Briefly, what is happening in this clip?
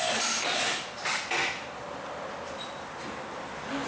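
Workshop background noise.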